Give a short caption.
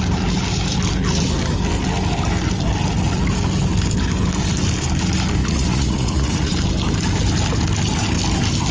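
Small waves lapping and trickling over the rocks of a shallow lake shore.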